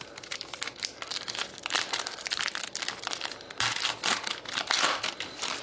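Foil wrapper of a hockey trading-card pack crinkling as it is pulled open by hand: a dense run of crackles, loudest in the second half.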